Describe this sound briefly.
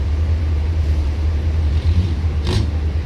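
Diesel engine of a heavily loaded light truck running hard as it struggles and fails to climb a ferry's loading ramp, over a steady low drone.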